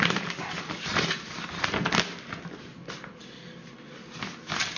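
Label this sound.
paper sack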